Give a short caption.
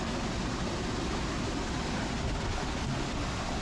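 Steady rushing noise with an unsteady low rumble underneath.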